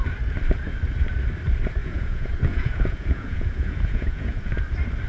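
Handling noise from a handheld action camera carried while walking: an uneven low rumble with many short muffled thumps.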